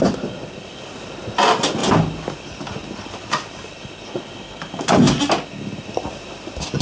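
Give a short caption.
Clattering knocks and rattles from an Axial Wraith RC rock crawler bumping over metal shelving.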